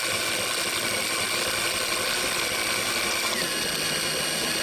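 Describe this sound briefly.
Scale-model wheel loader's electric drive motors and gearing running with a steady, high-pitched whine of several tones.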